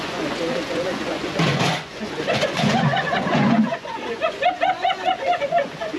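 Steady rain hiss on a wet patio, overlaid by men's voices and, in the second half, a run of rhythmic laughter.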